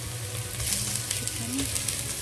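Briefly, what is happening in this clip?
Onions and whole spices sizzling in hot olive oil in a pot as seasoned raw chicken pieces go in, a steady frying hiss over a low hum.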